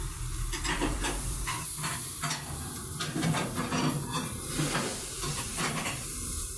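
Green peppers and tomato slices sizzling on a hot electric sac griddle, with scattered clicks of wooden tongs against the food and plate as they are turned.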